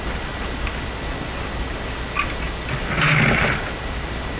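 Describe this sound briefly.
Scattered small plastic clicks and taps as an action figure is worked into the seat of a 1:18 diecast Ford Bronco model.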